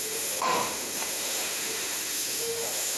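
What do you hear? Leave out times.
A fork mashing boiled potatoes on a stainless steel plate.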